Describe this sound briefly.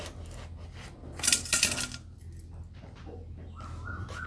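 A brinjal being cut by hand against a bonti blade: a run of short crisp cuts and clicks.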